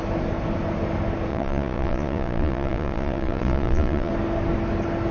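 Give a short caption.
Intercity bus at steady cruising speed heard from inside the driver's cab: a constant engine and drivetrain drone with a steady whine over road rumble.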